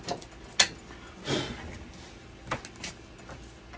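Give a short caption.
Irregular metallic clicks and taps of a hand tool working at the screws of a dialysis machine's blood pump cabinet, a few sharp and loud.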